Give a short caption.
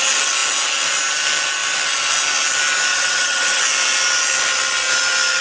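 Angle grinder with an abrasive disc grinding a notch into steel bar stock.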